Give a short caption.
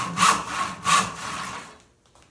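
Pine 2x4 rasping against wood as it is worked in the bench vise.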